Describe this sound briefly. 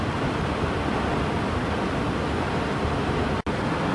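Waterfall.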